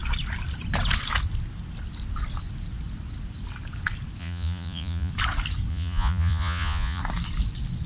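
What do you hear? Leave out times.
Shallow muddy water sloshing and splashing in short, separate bursts as hands work in it to set a wire-mesh fish trap, with small high chirping calls in the background.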